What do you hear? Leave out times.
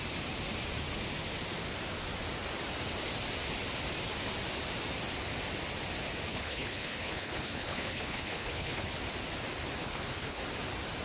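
Large waterfall close by: a steady, even rush of falling water.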